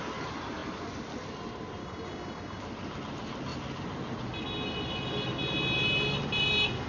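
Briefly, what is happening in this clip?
Busy street traffic: engines and tyres rumbling steadily as vehicles pass.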